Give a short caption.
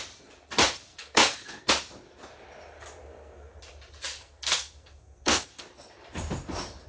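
Strings of gunshots fired from inside a school bus, about twenty in all, in quick runs with short pauses.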